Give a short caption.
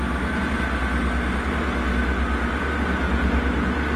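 First Great Western diesel multiple unit pulling out under power.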